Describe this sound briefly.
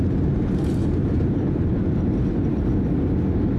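Cabin noise of a Boeing 787-8 rolling on the runway: a steady low rumble of jet engines and wheels, with a few faint clicks.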